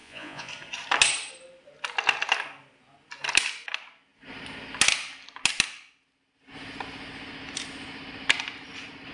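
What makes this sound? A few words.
embossing machine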